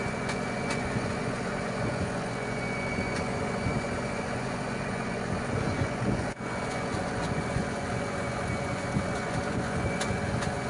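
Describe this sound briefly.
A fishing boat's engine running steadily, an even mechanical hum that holds at one pitch.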